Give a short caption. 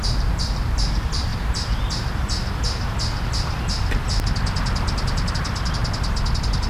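A songbird calling.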